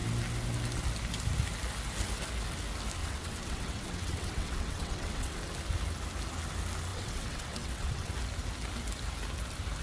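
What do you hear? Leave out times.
Pork belly and neck sizzling steadily on a hot cast-iron cauldron-lid grill over a fire, with small crackles and spits.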